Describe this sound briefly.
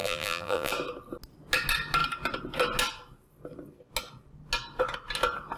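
Wrench tightening the M8 nuts on a radio's pole-mount bracket: runs of rapid metallic clicks in several bursts, with short pauses between them as the wrench is swung and reset.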